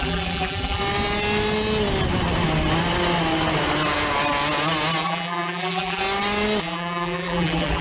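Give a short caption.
Rotax DD2 kart's 125 cc single-cylinder two-stroke engine racing, heard from on board.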